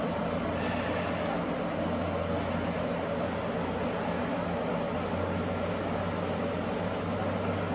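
Steady low mechanical hum with a faint, steady high-pitched whine above it; no sudden events.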